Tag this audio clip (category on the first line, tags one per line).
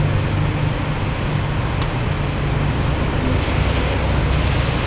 Soundscapes > Urban
noise
city
traffic
ambience
hum
wet